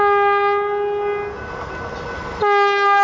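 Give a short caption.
Stadler FLIRT diesel multiple unit's horn: one short blast.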